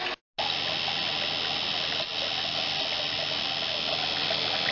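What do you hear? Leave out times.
Water pouring steadily from a stainless-steel vessel into a stainless tank of water, with a steady mechanical hum of several tones underneath.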